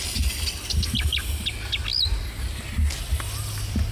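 Birds chirping: a quick run of short, high chirps about a second in, ending in a whistled note that rises and falls, over a faint low rumble.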